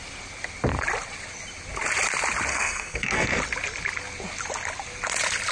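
A small bass splashing at the surface as it is reeled in beside a kayak: several short bursts of splashing, with a dull thump about half a second in.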